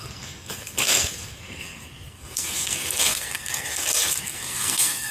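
Leaves and brush rustling, with sharp twig snaps, as someone pushes through thick undergrowth on foot. It starts in earnest about two seconds in, after a quieter stretch with one short rustle.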